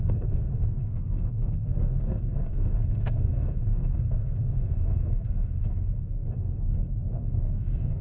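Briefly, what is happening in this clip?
Suzuki Ignis 1.2 inline-four petrol with automatic gearbox heard from inside the cabin while driving slowly: a steady low rumble of engine and road noise.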